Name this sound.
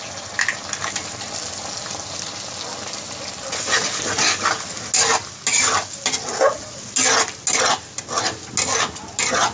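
frying pan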